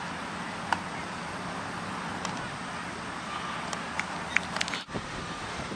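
Steady outdoor background noise on the camera microphone, with a low hum and a few faint clicks; it drops out briefly about five seconds in.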